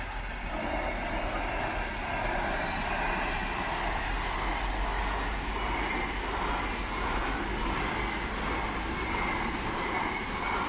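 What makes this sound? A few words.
freight train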